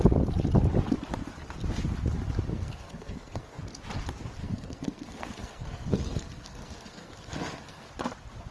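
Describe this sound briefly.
Wind buffeting the microphone over sea water sloshing against a barnacle-covered concrete pillar and a small boat, in irregular low gusts, with scattered small clicks and knocks.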